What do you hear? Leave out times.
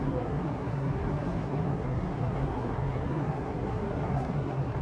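Steady cabin noise of an airliner in flight: an even roar with a constant low hum underneath.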